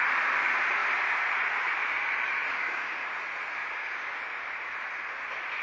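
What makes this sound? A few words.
traffic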